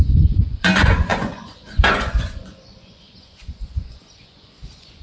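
Wire cooking grate being set onto a charcoal kettle grill: two metallic clatters, about a half and one and a half seconds in.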